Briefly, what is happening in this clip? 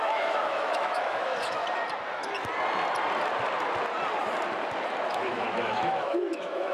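Basketball game in an arena: a steady din of crowd voices with a basketball dribbled on the hardwood court and short sharp sounds of play on the floor.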